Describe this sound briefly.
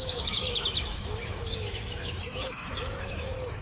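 Many birds chirping and singing at once, short chirps, trills and whistles overlapping without a break.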